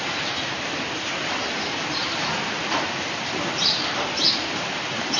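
Outdoor ambience: a steady high insect drone over background noise, with short, falling bird chirps, one at the start and three more in the last two seconds.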